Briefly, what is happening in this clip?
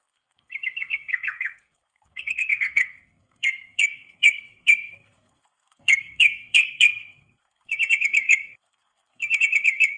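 Yellow-vented bulbul (trucukan) singing: short warbled phrases one after another with brief gaps.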